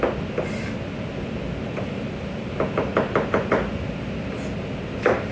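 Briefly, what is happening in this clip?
Knife chopping vegetables on a cutting board, in quick runs of rapid strokes broken by short pauses.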